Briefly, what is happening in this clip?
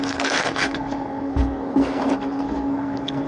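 Candy packaging crinkling and rustling as it is handled.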